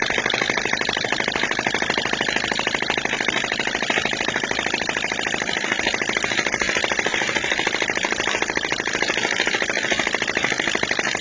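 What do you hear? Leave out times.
Small model hot-air engine with a spirit-lamp flame at its finned cylinder, running fast with a rapid, steady mechanical clatter.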